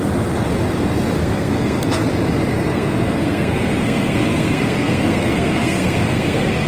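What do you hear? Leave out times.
Airliner cabin noise in flight: the steady low rumble of the jet engines and rushing air, heard from a passenger seat.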